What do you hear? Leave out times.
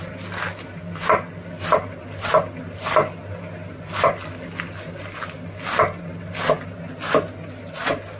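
Kitchen knife chopping lettuce on a wooden cutting board.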